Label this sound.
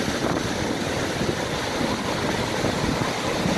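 ocean waves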